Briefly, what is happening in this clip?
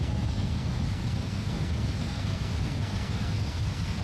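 Wind buffeting the microphone of a moving boat, a steady low rumble, over a fainter rush of water.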